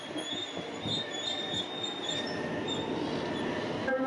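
JR West 683 series limited-express electric train running slowly past, its wheels giving a steady rumble with a thin high squeal on the rails. Near the end, pitched notes begin.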